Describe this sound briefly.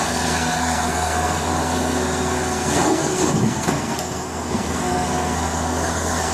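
Caterpillar E120B excavator's diesel engine running steadily while it digs and loads soil into a dump truck.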